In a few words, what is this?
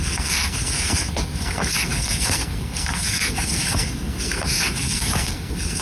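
crochet hook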